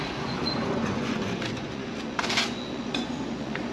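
Busy restaurant ambience: a steady rumbling din with a few sharp clinks of dishes and utensils, the loudest about two and a half seconds in.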